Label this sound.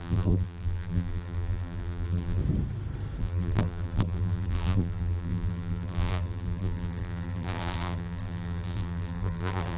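snow shovel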